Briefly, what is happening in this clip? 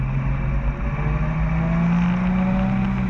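Motorcycle engine running at road speed under steady throttle, with wind rushing over the microphone.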